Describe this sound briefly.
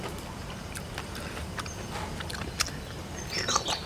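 Small clicks and taps of a bamboo stick and grilled river snail shells being handled.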